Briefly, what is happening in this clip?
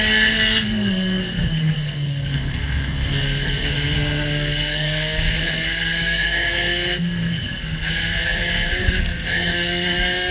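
Spec Racer Ford Gen3 race car's four-cylinder engine heard from the cockpit at racing speed, its pitch climbing under full throttle.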